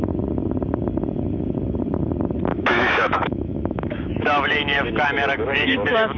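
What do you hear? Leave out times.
Soyuz booster's first-stage and strap-on booster engines during ascent: a steady low rumble full of sharp crackles, heard through the launch broadcast feed.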